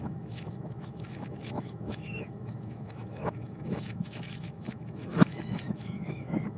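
Small plastic packaging being handled: a clear zip-lock bag and card crinkling and rustling in the hands, with scattered clicks and one sharp knock about five seconds in.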